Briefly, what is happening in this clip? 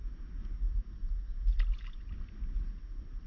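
Water lapping and splashing against a stand-up paddleboard, with scattered small knocks and splashes, over a steady low rumble of wind on the microphone.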